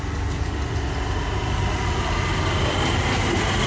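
Steady rumble of road vehicle noise, growing gradually louder over a few seconds.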